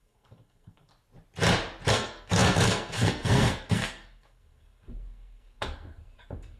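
Cordless drill run in about six short bursts against the drywall, starting about one and a half seconds in, with a couple of lighter knocks near the end.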